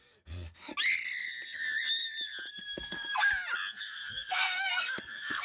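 A person's high-pitched scream, starting about half a second in and held for several seconds with its pitch dipping twice. It is voiced as a child doll's tantrum after being refused.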